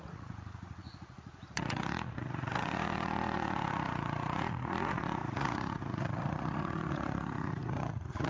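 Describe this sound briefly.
Enduro dirt bike engine revving hard in repeated bursts, its pitch rising and falling under load as the bike is pushed and ridden up a steep muddy bank.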